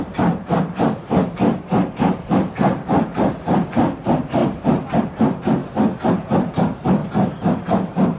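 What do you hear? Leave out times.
Steam locomotive working hard with a freight train.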